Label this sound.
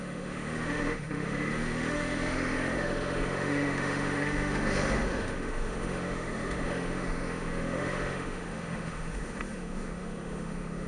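snowbike engine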